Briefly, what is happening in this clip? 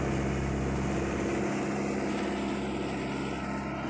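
Mitsubishi 4DR5 four-cylinder diesel engine running steadily under load, driving a flatboat at speed, with water rushing and spraying along the hull.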